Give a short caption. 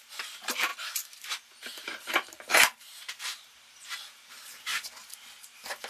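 Steel bar clamps being slid and tightened onto a stack of timber blocks.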